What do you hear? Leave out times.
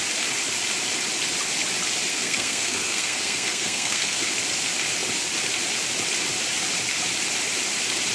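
Waterfall.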